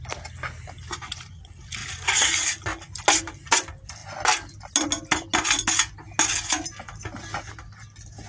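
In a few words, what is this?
steel bowl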